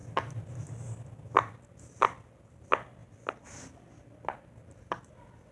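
Bubbles of a round silicone pop-it fidget toy being pressed through one by one with fingers, giving about seven separate sharp pops at an uneven pace on its second side.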